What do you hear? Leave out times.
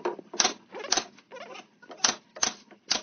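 Pneumatic brad nailer firing a string of sharp shots into pine sofa boards.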